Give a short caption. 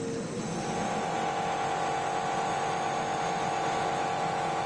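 Chinese CO2 laser cutter running a slow cut through 2 mm acrylic: a steady hiss of air and fan noise.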